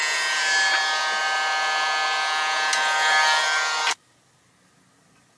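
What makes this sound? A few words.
hot air station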